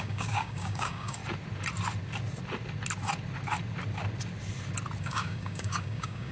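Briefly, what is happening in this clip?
Powdery ice crunching and crackling close to the microphone in a dense, irregular run of small sharp crunches, over a steady low hum.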